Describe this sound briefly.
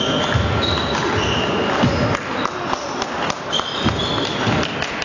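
Table tennis rallies: celluloid balls clicking on tables and bats, with ticks from several tables going at once. Short high squeaks and a few low thuds come from players' footwork.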